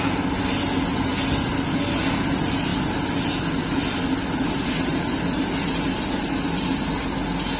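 Heavy construction machine's diesel engine running steadily, with a faint high chirp repeating about twice a second over it.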